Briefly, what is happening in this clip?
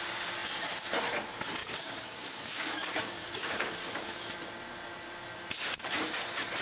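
Automatic form-fill-seal weighing and packing machine running: a loud, steady mechanical noise with a high hiss and scattered sharp clicks and knocks from its pneumatic sealing mechanism.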